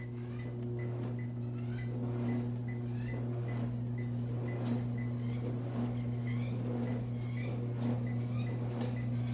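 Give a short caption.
ProForm treadmill: short beeps from its console buttons.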